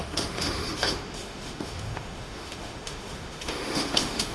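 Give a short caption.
Hoof pick scraping and clicking against the underside of a horse's hind hoof as packed dirt is cleaned out, in short irregular strokes.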